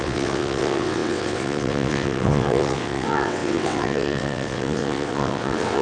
Installation of small mechanical figurines that dance and pray around a nativity. A class of children walks in during the recording.
28 October 2009, 15:54